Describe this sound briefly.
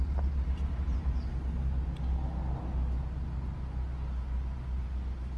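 A steady low rumble.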